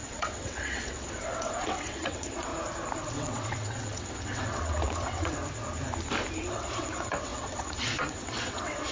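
A white plastic ladle knocks against the inside of a stainless steel rice cooker pot in a handful of sharp, irregular clicks, the loudest near the end. The pork is being prodded to check whether it is tender yet.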